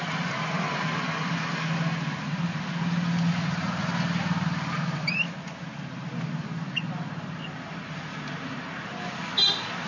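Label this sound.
vehicle engine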